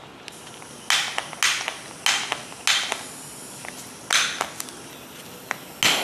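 Handheld butane pencil torch being lit: about six sharp clicks of its push-button piezo igniter, the last one about five and a half seconds in catching the flame, which then burns with a steady hiss.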